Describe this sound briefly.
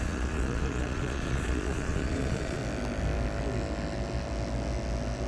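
Cordless electric hair clipper running with a steady hum as its blade cuts close-cropped hair along the side and back of the head.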